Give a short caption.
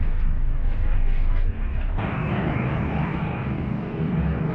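Coach bus engine rumbling as heard from inside the bus.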